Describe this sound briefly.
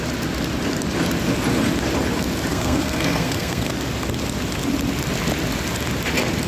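Steady noise of a motorbike ride in heavy rain: wind buffeting the phone's microphone, rain falling, and tyres hissing on the wet road, with scattered small ticks of raindrops.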